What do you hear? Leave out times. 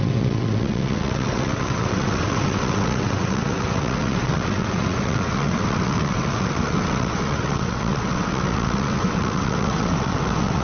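Light propeller aircraft's engine droning steadily, heard from inside the cabin on approach to land.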